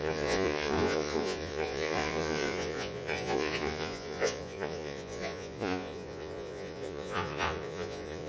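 Wooden spatula stirring sliced onions through mutton in a metal pressure cooker pot, with scraping strokes and small knocks against the pot over a faint sizzle of frying. The strokes thin out over the last few seconds.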